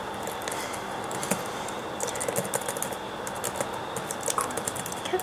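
Soft, quick typing taps: a run of light clicks, fingers entering text on a device, starting about one and a half seconds in.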